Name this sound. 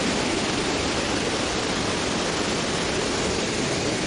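water flowing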